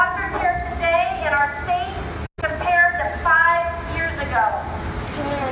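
A woman speaking, her words too indistinct for the recogniser to make out. The sound cuts out completely for an instant about halfway.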